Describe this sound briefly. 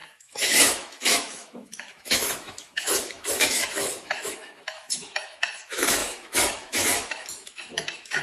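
Two people slurping noodles and eating in a quick, irregular run of short, sharp slurps, with chopsticks and ceramic plates knocking now and then.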